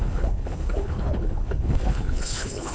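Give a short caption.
Wind rumbling on the microphone of a small boat at sea, with faint knocks and rustles of hands handling bait on the deck.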